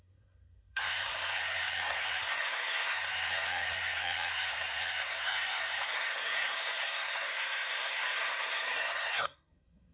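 Uniden BC125AT scanner's speaker hissing with steady radio static for about eight and a half seconds when its squelch opens during a narrowband FM search. The static cuts off suddenly with a click near the end.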